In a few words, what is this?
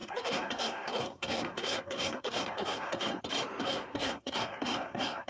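hoof rasp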